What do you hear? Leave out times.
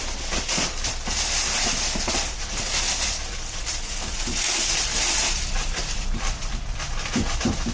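Rustling and handling noise from garments being moved and shown.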